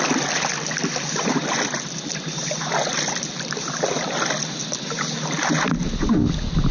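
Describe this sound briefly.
Hands paddling calm water from a stand-up paddleboard, with a run of short splashing strokes as the arms pull the board along.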